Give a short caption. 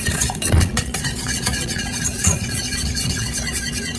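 Wire whisk stirring flour gravy in a stainless steel saucepan, its wires scraping and clicking against the pan. The gravy of meat drippings and flour is being heated and stirred until it bubbles and thickens.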